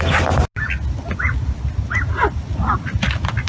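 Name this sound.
fowl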